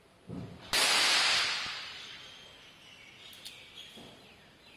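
A single shot from a .32 Alfa Proj revolver fired double action, a loud sharp crack about a second in that rings out over the following second, just after a softer low thump. A few faint light clicks follow a few seconds later.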